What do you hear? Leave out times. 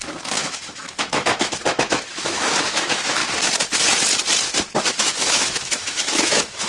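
Cardboard packaging and plastic bubble wrap being handled and pulled off a 3D printer.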